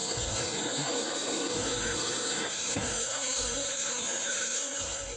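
DCA ASM15-100B 720 W electric angle grinder with a turbo diamond ceramic blade, cutting through ceramic tile and then spinning free once lifted out of the cut about three seconds in. It gives a steady whine over a grinding hiss, which falls away at the very end.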